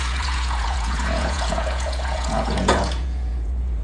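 Kitchen faucet running as water fills a container at the sink, a steady splashing hiss that stops about three seconds in.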